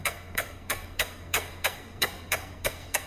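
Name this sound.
puppy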